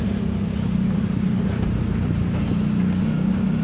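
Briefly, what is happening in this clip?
Side-by-side UTV engine running at fairly steady revs.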